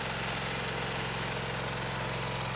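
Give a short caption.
Engine of a hydraulic stone splitter running steadily at idle, with a constant, even drone.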